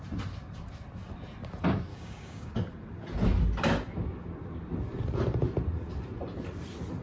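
Two sharp knocks, about one and a half and three and a half seconds in, with a fainter one between them and a low rumble just before the second.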